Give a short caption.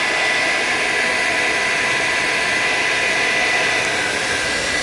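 Steady rush of air from an electric blower motor, such as a hair dryer, running continuously with a steady high whine over it.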